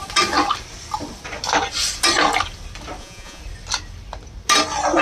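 Metal spatula scraping and clinking against an aluminium kadai as a wet crab curry is stirred, in a run of irregular scrapes and knocks with a louder clatter near the end.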